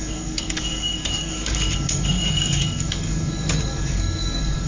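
Computer keyboard keys clicking as text is typed, about two keystrokes a second and unevenly spaced, over a steady low hum.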